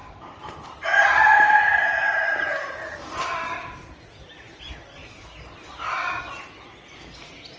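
A rooster crows once: one long call starting about half a second in and lasting about two seconds. A few short chicken calls come before and after it.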